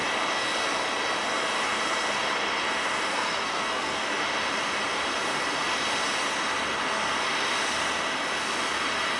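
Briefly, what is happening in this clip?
Boeing 777-300ER's twin GE90-115B turbofans running at taxi power as the airliner rolls past: a steady rush with a high whine of several held tones.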